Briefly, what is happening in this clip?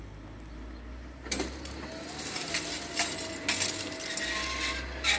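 Level-crossing barrier booms rising: the drive runs with a steady whine while the hanging grille under the boom rattles and clinks.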